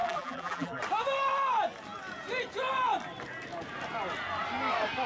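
Players and spectators at a football match shouting over one another, with a long drawn-out shout about one and a half seconds in and another a second later. A man calls "stay, stay" right at the end.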